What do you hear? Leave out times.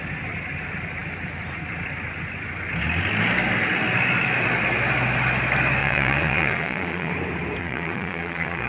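Small four-wheel farm tractor's diesel engine running under load while pulling a rotary tiller through a wet, muddy field.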